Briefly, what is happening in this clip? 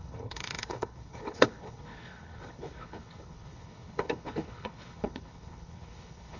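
Ratchet with a swivel and short 10 mm socket loosening a bolt on a metal bracket.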